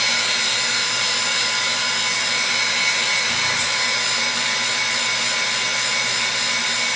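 Electric heat gun running steadily, drying freshly airbrushed paint.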